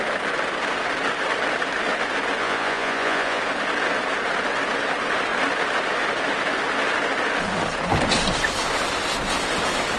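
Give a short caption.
Heavy rain on the roof and windows of a small van, heard from inside as a steady hiss.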